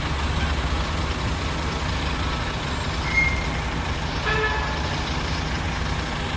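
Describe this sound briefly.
Heavy diesel engines of mining trucks and excavators running steadily with a deep rumble.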